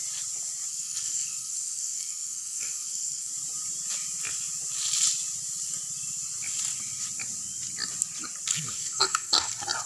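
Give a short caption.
A native pig rooting and feeding in dry leaf litter.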